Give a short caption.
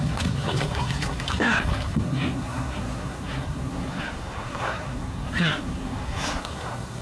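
A wounded man's short pained groans and heavy breaths as he lies in shallow pool water, with water sloshing around him.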